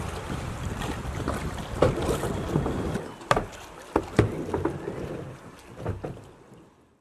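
Outdoor ambience of wind buffeting the microphone, with a few scattered sharp knocks, fading out to silence near the end.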